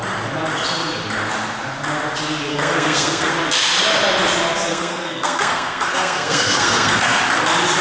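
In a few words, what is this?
table tennis ball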